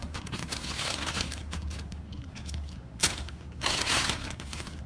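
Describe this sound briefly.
Tissue paper crinkling and rustling in irregular bursts as it is unfolded and pulled back in a cardboard shoe box.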